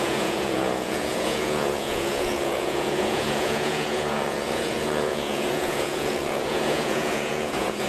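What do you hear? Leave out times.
Engines of two stunt vehicles racing round the vertical wooden wall of a Well of Death drum, running hard without a break. The pitch wavers up and down over and over as they lap the drum.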